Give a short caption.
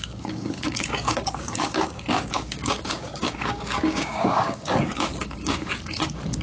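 Eating instant ramen up close: wet slurping of noodles and broth, with a steady run of sharp clicks from the spoon and chopsticks against the pot and from the mouth.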